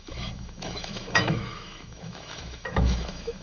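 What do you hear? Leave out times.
Thread tap being turned with a big open-end wrench, cutting new threads into an old tractor manifold: the tap and wrench creak and click under heavy effort.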